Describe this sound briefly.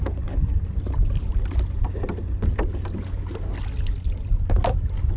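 A cutlass fish being cleaned and washed at the water's edge: short, irregular scrapes, knocks and splashes over a steady low rumble of wind on the microphone.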